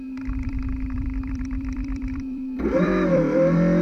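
Steady hum of the RC fireboat's drive motor, with a long drawn-out call that rises, holds and falls about three seconds in, lasting over a second.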